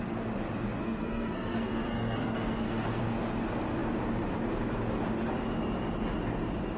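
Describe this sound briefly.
New York City subway trains running through an underground station, led by an R160 F train pulling out: a continuous rumble of wheels on rails and motor hum.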